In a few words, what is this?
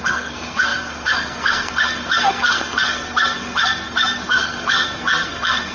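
animal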